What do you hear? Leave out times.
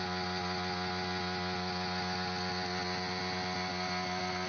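Yamaha R15 sport bike's 155 cc single-cylinder engine held at steady high revs during a burnout, the rear tyre spinning against the pavement.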